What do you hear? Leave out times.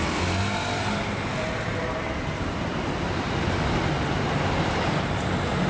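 Steady city street traffic: car engines running and tyres on the road, with a low engine hum underneath.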